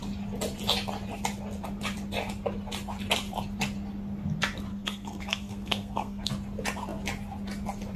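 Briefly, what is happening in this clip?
Close-miked mouth sounds of a person eating spicy fire noodles: repeated slurps and wet chewing smacks, over a steady low hum.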